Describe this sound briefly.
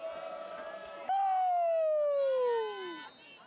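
Sideline chatter of several voices.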